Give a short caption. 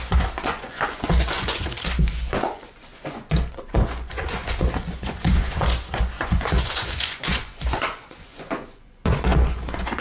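Silver foil trading-card pack wrappers crinkling and tearing as they are handled and opened, with irregular clicks and occasional low thumps as boxes and packs are set down on the table.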